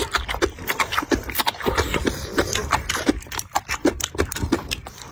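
Close-up eating sounds: slurping noodles and chewing braised pig's trotter, with wet lip smacks and a quick run of sharp mouth clicks.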